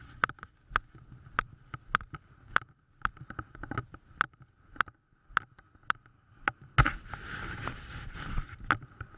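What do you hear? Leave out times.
Dirt bike ridden slowly over a rough, rutted track, its engine running at low speed.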